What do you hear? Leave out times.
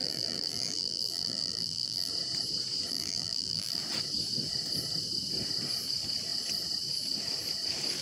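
Crickets trilling steadily at a high pitch.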